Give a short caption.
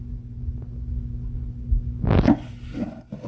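Steady low electrical hum.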